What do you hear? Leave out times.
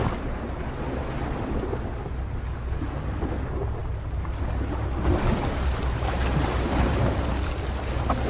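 Ocean surf, waves breaking and washing ashore over a steady low rumble.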